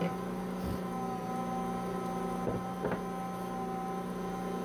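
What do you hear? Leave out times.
An Ankarsrum stand mixer runs steadily, its motor humming as the bowl turns the bread dough.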